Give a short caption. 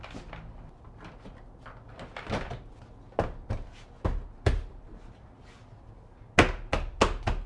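2016 Toyota Tundra's plastic door trim panel being pressed back onto the door, its clips snapping home.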